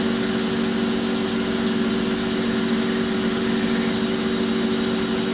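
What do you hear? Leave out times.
Metal-turning lathe running steadily, its motor and gearing giving a strong even hum.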